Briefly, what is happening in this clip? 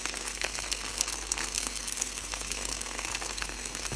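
Thin pancake frying in a hot pan: a steady, quiet sizzle with fine crackling.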